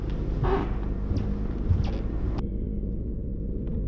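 Steady low rumble of a spaceship engine ambience effect. About two and a half seconds in, the higher sounds cut off abruptly and only the low rumble remains.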